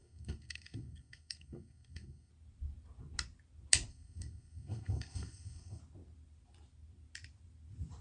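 Plastic LEGO pieces clicking as a small brick assembly is handled in the hands, in scattered irregular clicks, one sharp click about four seconds in, with soft low handling bumps.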